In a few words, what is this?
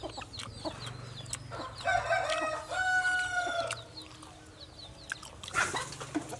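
rooster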